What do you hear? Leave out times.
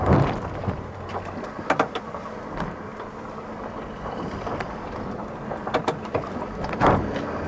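Cabin sound of a 1989 Mercedes-Benz 300 TE 4MATIC estate on the move: steady road and tyre noise with the engine underneath.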